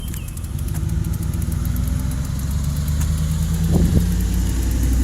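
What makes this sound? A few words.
car engine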